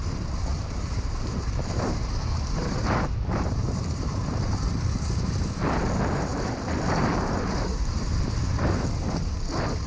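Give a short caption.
Dirt bike engine running on a trail ride, heard through the onboard camera's microphone as a heavy low rumble with irregular surges.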